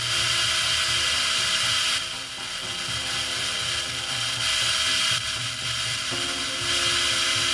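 AC TIG welding arc on aluminum from an Everlast PowerTIG 210 EXT: a steady buzzing hiss that gets louder and softer in steps several times.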